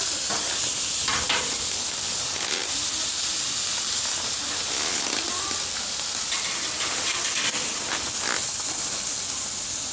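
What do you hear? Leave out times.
Meat sizzling on a charcoal fire-pit grill, a steady hiss with a few light clicks.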